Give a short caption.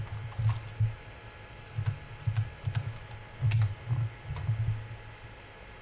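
Typing on a computer keyboard: irregular runs of key clicks with a dull knock under each stroke.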